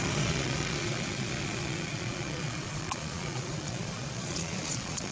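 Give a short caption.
Road traffic passing: vehicles go by one after another, each swelling and fading with a low engine hum.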